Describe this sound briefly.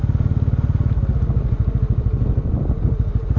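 Motorcycle engine running as it is ridden along a rough track.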